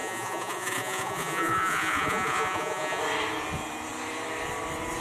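Several small two-stroke kart engines (IAME Gazelle cadet karts) racing together, their pitches rising and falling as they brake and accelerate through the corners. They are loudest about one and a half seconds in.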